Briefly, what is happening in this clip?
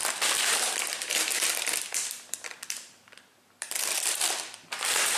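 Crinkly plastic bags full of Lego bricks being handled, the loose bricks rattling inside. It comes in several bouts.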